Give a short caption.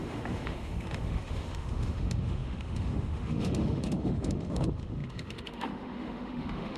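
A mountain bike riding down a dirt trail: tyre noise on the dirt and wind rushing over the microphone, with the bike rattling and clicking over bumps throughout.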